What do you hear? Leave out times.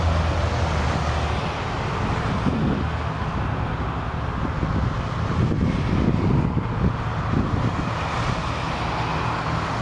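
Highway traffic: cars and trucks passing at speed, their tyre and engine noise swelling and fading several times, with a steady low hum underneath.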